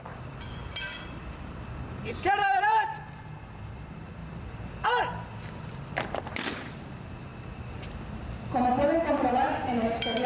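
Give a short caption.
Honour-guard drill in a courtyard.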